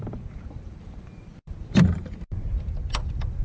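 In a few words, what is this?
pannier latch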